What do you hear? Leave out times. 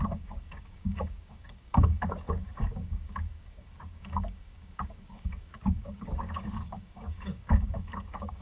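Small choppy waves slapping and knocking against a kayak's hull.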